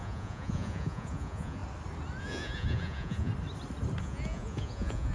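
Hoofbeats of horses cantering on a sand arena, heard as irregular dull thuds, with a short wavering high call about halfway through.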